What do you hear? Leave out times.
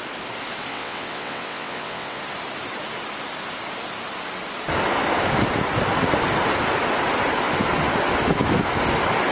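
Small waterfall cascading over rocks, a steady rush of water.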